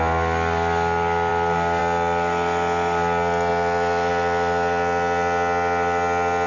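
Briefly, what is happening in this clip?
Vaquform DT2 vacuum former's vacuum pump and fan running with a loud, steady hum.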